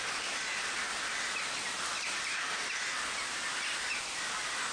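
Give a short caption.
A large flock of western jackdaws calling.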